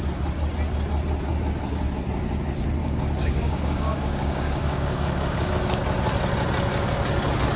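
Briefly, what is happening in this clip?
Truck engine idling steadily.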